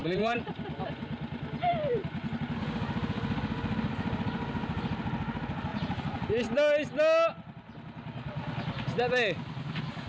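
Small motorcycle engine running steadily at low speed as it rolls along, with short shouted calls by a voice breaking in several times, loudest about six to seven seconds in.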